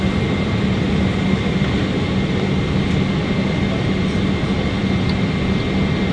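Steady cabin drone inside a Boeing 777-300ER during pushback: an even rush of air with a constant low hum and a faint steady high whine.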